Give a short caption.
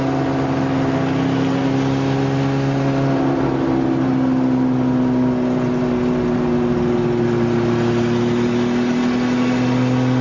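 1963 Jaguar E-Type's straight-six racing engine heard from inside the cockpit at speed, pulling hard.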